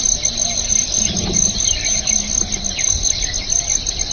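Insects chirping in a steady, high-pitched run of quick rising-and-falling notes, about three a second.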